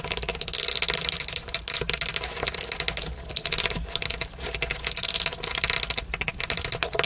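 Wooden spatula stirring a thick vaseline-based hair mask in a glass bowl: quick runs of clicking and scraping of wood against glass, with short breaks between runs.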